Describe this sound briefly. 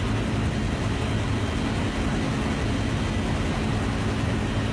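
Helicopter in flight: a loud, steady drone of engine and rotor with a constant low hum.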